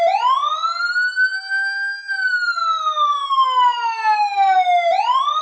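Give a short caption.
Fire truck siren sounding in wail mode as a countdown timer's alarm. Each cycle rises quickly to a high pitch, holds briefly.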